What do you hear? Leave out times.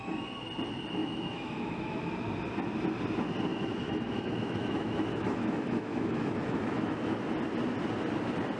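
New York subway train, an R160B, pulling out of the station.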